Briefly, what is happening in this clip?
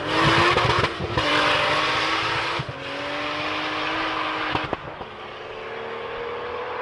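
Volkswagen VR6 narrow-angle six-cylinder engines in modified Golfs accelerating hard, several cars in turn, their note climbing and dropping back with each gear change.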